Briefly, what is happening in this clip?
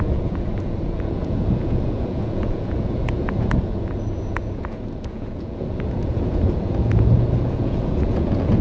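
Inside a moving MAN A91 bus: the MAN D2066 Euro 4 straight-six diesel engine running with a low rumble, under scattered clicks and rattles from the bus body and fittings. The engine gets quieter as the bus turns at a junction.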